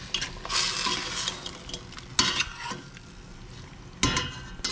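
Chicken, tomato and onion sizzling in a stainless steel pot while a steel spoon stirs and scrapes through it, with sharp knocks of the spoon against the pot about two and a half and four seconds in.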